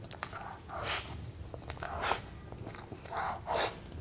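Close-miked eating sounds: a mouthful of soft, cream-frosted red velvet cake taken off a spoon and chewed with the mouth full, with a few wet clicks at first and several short noisy bursts, the loudest about two seconds in and near the end.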